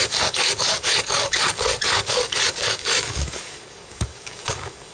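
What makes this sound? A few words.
bow saw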